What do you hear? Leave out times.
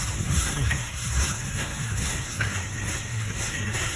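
Wind rushing and buffeting over a handheld phone's microphone outdoors, a steady low rumble with hiss, with a few faint scattered footfalls on pavement.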